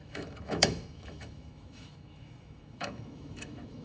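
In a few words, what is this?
computer parts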